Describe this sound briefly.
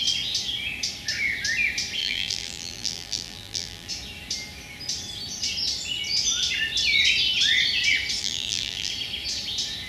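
Several songbirds singing and calling together, a dense, overlapping mix of chirps, trills and rapidly repeated notes.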